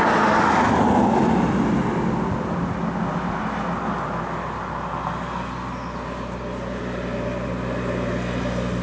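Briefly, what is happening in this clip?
Vehicles passing one after another on the road, each swelling in and fading out.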